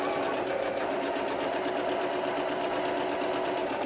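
Janome sewing machine running steadily at an even speed, sewing a long basting stitch to hold two layers of fabric together.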